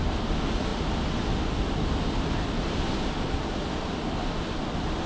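Steady hiss of background noise with no other sound in it.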